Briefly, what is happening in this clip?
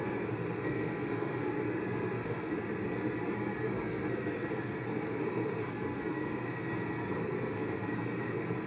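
Gas furnace lighting off.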